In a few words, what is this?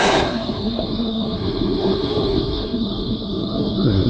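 fish splash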